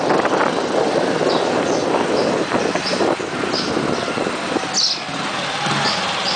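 Outdoor street ambience: a steady, loud rush of noise with short high chirps over it, cutting off abruptly near the end.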